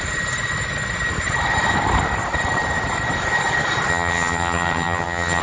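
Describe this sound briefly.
Mil Mi-8 helicopter taking off and climbing away: the twin turboshaft engines whine with a steady high tone over loud rotor noise.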